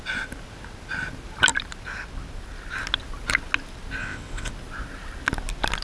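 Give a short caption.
Swimming-pool water sloshing and splashing close to the microphone at the waterline.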